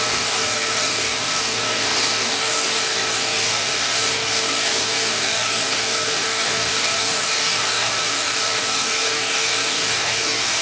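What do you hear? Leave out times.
Log-rounding lathe at work: the rotating cutter head shaves a turning log round as it travels along it, giving a steady machine drone with a thin high whine over an even hiss.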